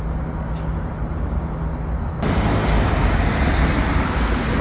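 A low steady hum, then about two and a half seconds in a sudden switch to louder outdoor background noise of road traffic.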